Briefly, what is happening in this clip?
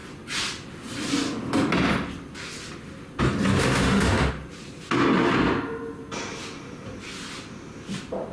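Kitchen clatter: items being handled on the worktop and a drawer or cupboard knocking open and shut.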